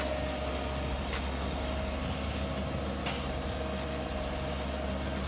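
Hitachi 110-class hydraulic excavator running steadily with a low, even drone as it works on a pond embankment, with a few faint knocks.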